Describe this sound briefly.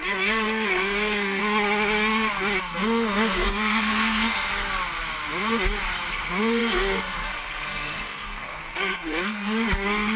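Suzuki RM85 85cc two-stroke motocross engine revving hard and falling off again and again as the bike works through corners and straights, with wind rushing over a helmet-mounted camera.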